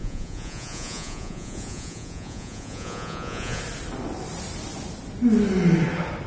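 A man breathing out hard in several short hissing breaths, then a low voiced sigh that falls in pitch, lasting under a second, near the end.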